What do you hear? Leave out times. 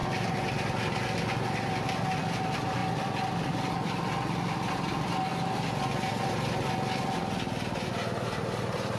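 Coconut-husk shredding machine for making cocofiber and cocopeat, running steadily. Its small gasoline engine drives the grinder while husk is being shredded.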